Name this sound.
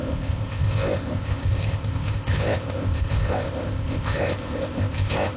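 car exhaust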